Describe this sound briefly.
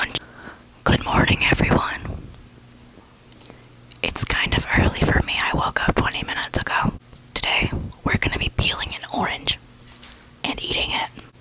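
Close-up whispering straight into an earbud cable's inline microphone, in breathy phrases with short pauses, over a faint steady low hum.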